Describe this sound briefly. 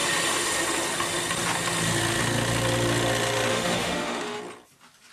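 Metal lathe running with a steady mechanical hum and whine.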